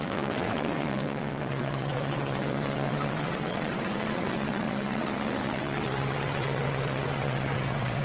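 Main battle tank driving past at close range: a loud, steady engine drone with a low hum under the running noise of the vehicle.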